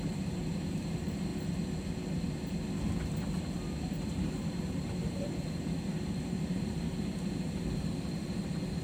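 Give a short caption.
Jet airliner cabin noise heard at a window seat while the aircraft taxis: a steady low rumble from the engines and airframe, with a faint constant hum over it.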